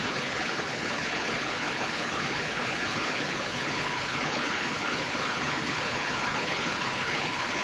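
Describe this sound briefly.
Reverse-osmosis water plant machinery running at full flow: a steady rushing hiss with faint high whining tones, even in level throughout and without distinct pulses.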